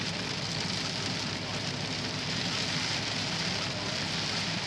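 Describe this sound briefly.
Heavy rain drumming on a vehicle's windshield and roof, heard from inside the cab as a steady, dense hiss, with a low steady hum of the moving vehicle underneath.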